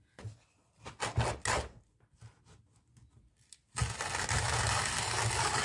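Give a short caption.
Vintage PeDe wooden box coffee grinder being handled: its wooden drawer sliding and its metal hopper clicking and scraping, with scattered knocks.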